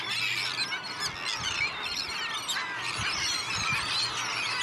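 A huge mixed flock of gulls, mostly herring gulls, with terns among them, calling all at once: a dense, unbroken din of overlapping high squealing cries and squawks as the birds crowd and lift off over the water to feed.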